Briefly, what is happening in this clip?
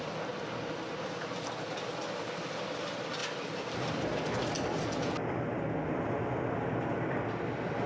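High-reach demolition excavator running steadily while its hydraulic crusher jaws bite into the concrete of a tower block, with many short crunches and knocks of breaking concrete and falling debris.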